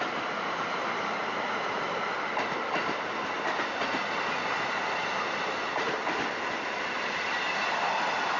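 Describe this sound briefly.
NJ Transit double-deck passenger coaches rolling past at close range: a steady rumble of wheels on rail.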